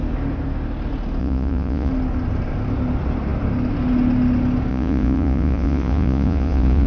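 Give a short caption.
Steady motor-vehicle engine and road-traffic noise.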